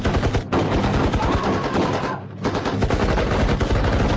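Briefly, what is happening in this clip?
Heavy rapid gunfire in long bursts.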